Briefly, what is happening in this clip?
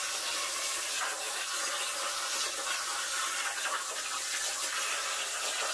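Jasic Cut 45 air plasma cutter on a CNC plasma table cutting sheet metal over a water table: a steady, harsh hiss from the plasma arc and its air jet, unbroken while the torch traces the design.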